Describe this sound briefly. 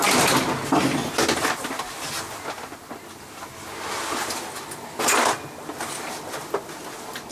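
Scattered knocks, clicks and clatter over a steady background.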